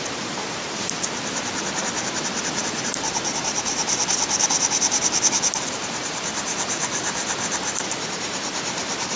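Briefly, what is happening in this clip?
Colour pencil scratching rapidly back and forth on paper as it shades in a region, pausing briefly now and then.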